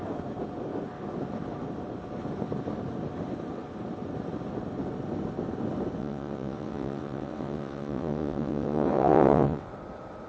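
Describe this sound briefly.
Motorcycle riding at road speed: wind rush over a steady engine note, with four brief whooshes of oncoming vehicles passing.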